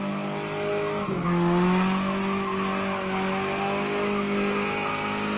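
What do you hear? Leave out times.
Lifted Toyota pickup's 22R four-cylinder engine held at high revs during a burnout, with tyres squealing against the road.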